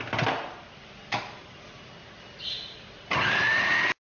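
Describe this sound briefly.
Hard plastic clatter and knocks as a food processor is loaded and put together: beetroot cubes dropped into its plastic bowl, and the lid and parts clicked into place.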